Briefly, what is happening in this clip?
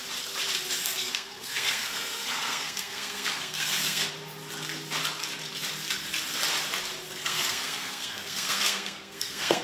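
Paper sticky notes rustling and crumpling in irregular handfuls as they are swept and gathered by hand across a tiled floor.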